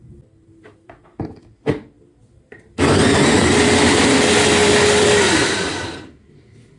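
Electric mini food chopper running for about three seconds, grinding chillies, tomatoes and shallots into a coarse paste, then winding down. Before it, a few plastic clicks and knocks as the blade lid and motor unit are fitted onto the bowl.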